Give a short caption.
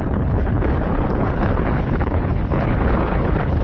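Loud, steady wind noise from the airflow of hang-glider flight buffeting the microphone, a deep rumbling rush with no break.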